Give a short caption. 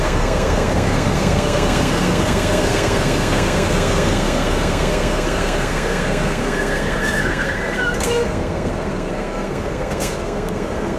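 DB class 212 (V100) diesel-hydraulic locomotive running light, its V12 diesel engine growing steadily louder as it approaches and passes close by. Shortly before it passes there are a few sharp clicks and a brief wheel squeal, and the engine sound jumps up suddenly as the locomotive draws level.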